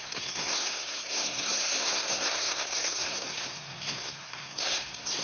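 Soft rustling of hands handling a bundle of small craft flower stamens, with a brief louder rustle about four and a half seconds in.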